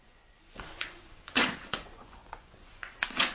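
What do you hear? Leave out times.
Handling noise: a few sharp clicks and knocks.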